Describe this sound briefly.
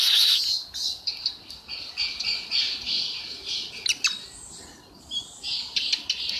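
Harsh, squawking animal calls in repeated bursts.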